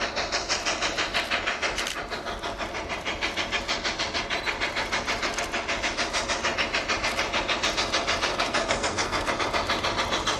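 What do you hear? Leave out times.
Quincy Railroad #2, a 2-6-2T steam tank locomotive, working toward the listener with a steady, even exhaust chuff. It grows louder as the engine draws near.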